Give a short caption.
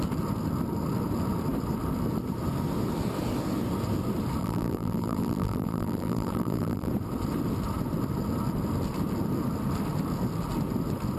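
Steady wind rush and road rumble picked up by a handlebar-mounted GoPro Hero 2 in its housing on a moving bicycle, loud and unbroken.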